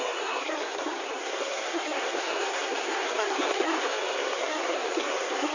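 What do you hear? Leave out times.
Floodwater rushing across a submerged road: a steady, loud rush of turbulent water.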